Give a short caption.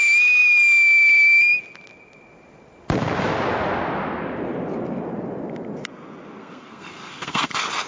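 Whistle-and-explosion firecracker.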